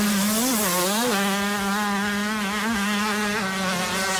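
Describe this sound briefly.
Dirt bike engine running at high, nearly steady revs.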